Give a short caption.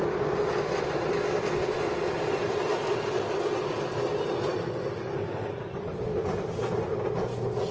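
Heritage streetcar running past on street rails, a steady hum and rumble mixed with passing car traffic.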